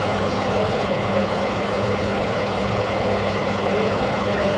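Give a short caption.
Steady mechanical drone with a constant low hum, with no distinct events.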